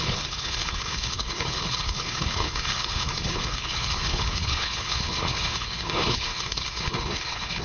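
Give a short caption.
Stick-welding arc from a 1/8-inch E6010 electrode at 88 amps, making a steady, dense crackle while laying the root pass on a steel pipe-to-deck joint.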